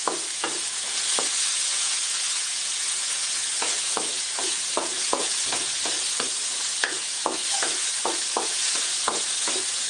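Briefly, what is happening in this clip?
Sliced tomatoes, onions and garlic sizzling in hot oil in a coated wok, with a steady hiss. A wooden spatula stirs and presses the tomatoes, tapping and scraping against the pan many times.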